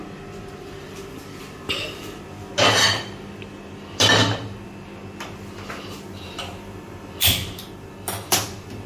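Kitchen clatter at a gas stove: a few separate knocks and clinks of a cooking pan and utensils, the loudest about four seconds in, with sharp clicks near the end.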